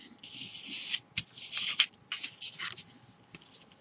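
A paper bill being folded and creased by hand: rustling and scraping of paper against fingers and the table, in a couple of longer strokes in the first two seconds, then shorter scratches and a few sharp crackles.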